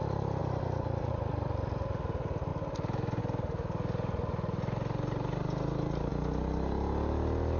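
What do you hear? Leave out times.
A Predator 212cc single-cylinder four-stroke mini bike engine, fitted with a billet aluminium rod and a lighter billet flywheel.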